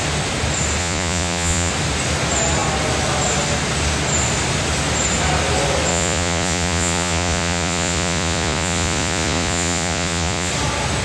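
Steady loud rushing noise, with faint voices in the background.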